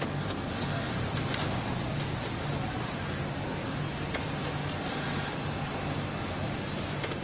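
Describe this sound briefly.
Industrial single-needle sewing machines running on a garment factory floor: a steady mechanical whir over a low hum, with a few faint clicks.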